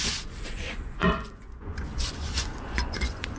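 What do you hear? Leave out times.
Aluminium jig mold being handled.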